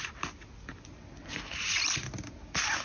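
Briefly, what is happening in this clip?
Oracle cards being handled: faint swishes of cards sliding against each other as they are turned over, with a few light clicks as they are laid down.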